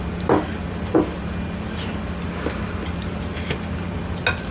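Chopsticks clicking and tapping against ceramic dishes a handful of times, two louder clicks in the first second or so and fainter ones after, over a low steady hum.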